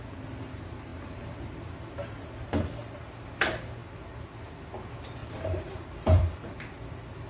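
A cricket chirping steadily, about two chirps a second, with a few knocks and clacks as the plastic-and-aluminium tripod light is handled; the loudest is a thump about two-thirds of the way in.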